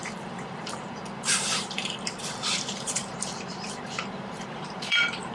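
A man chewing a mouthful of vegetable kakiage (tempura fritter): faint, scattered wet chewing sounds, with a brief louder mouth noise about five seconds in.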